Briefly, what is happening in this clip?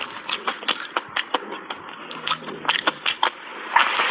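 Close-miked chewing of refrozen shaved ice dusted with matcha powder: sharp crunches and cracks as the ice breaks between the teeth.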